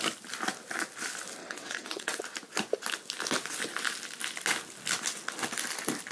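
Packaging crinkling and rustling by hand as a parcel is opened and its contents pulled out: a run of irregular crackles and rustles.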